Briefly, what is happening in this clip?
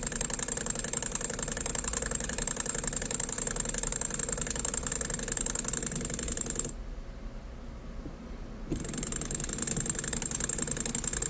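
Homemade free-piston Stirling engine, a clear tube heated by a small flame, running with a fast, steady rattle of its piston inside the tube.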